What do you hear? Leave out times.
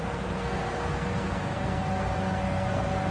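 Sherp ATV's diesel engine running steadily under way, heard from inside the cab.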